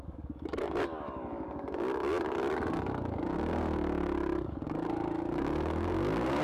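Dirt bike engine running and revving up and down while riding, with a couple of sharp knocks about a second in and a hard rev that climbs in pitch near the end.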